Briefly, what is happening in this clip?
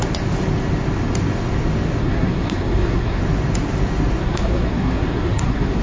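Computer mouse clicking.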